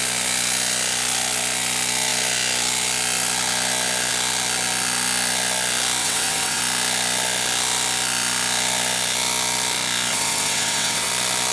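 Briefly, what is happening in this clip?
Hilti half-inch cordless impact wrench hammering steadily on speed 3, driving a 5/8-inch lag bolt into a log round without a break.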